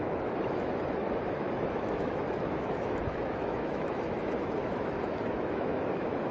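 Steady rush of running water, even and unbroken, with no distinct splashes.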